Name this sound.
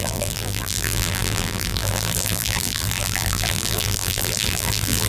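water leak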